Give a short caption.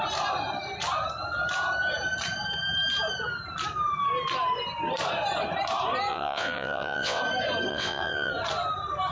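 Police siren on a slow wail: the pitch climbs.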